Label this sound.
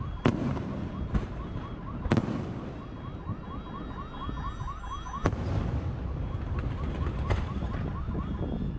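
car alarm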